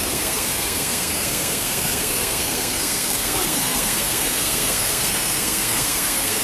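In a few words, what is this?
waterfall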